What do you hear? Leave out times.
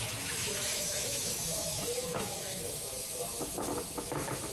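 A spatula scraping and knocking against a metal baking tray as cutlets are lifted off it.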